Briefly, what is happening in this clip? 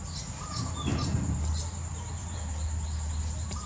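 Small birds chirping, with rapid series of short high notes and repeated lower calls, over a steady high thin whine and a low background rumble.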